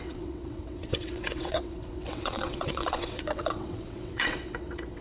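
Spatula scraping thick chickpea dip out of a plastic food processor bowl into a small ceramic bowl: soft scrapes and light clicks, with one louder knock about four and a half seconds in.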